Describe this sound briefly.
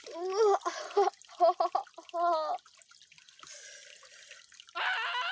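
A boy straining and grunting as he defecates: a run of short strained grunts.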